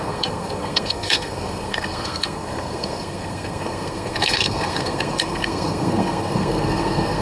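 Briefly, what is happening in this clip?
Scattered sharp clicks and light knocks from hand work with car parts and tools.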